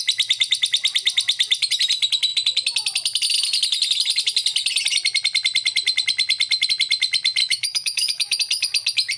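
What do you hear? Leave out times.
Lovebird calling.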